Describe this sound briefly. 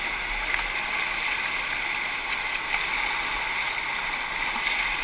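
River whitewater rushing around a kayak as it is paddled through a rapid.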